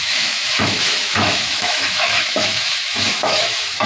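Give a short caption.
Sliced onions, green chillies and spices sizzling in oil in a non-stick wok, stirred with a spatula that scrapes the pan in irregular strokes.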